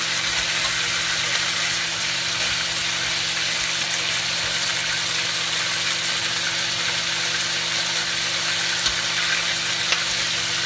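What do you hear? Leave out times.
Blue crabs sizzling as they fry in hot oil in a wok, an even hiss over a steady low hum, with a few light clicks of the spatula against the wok.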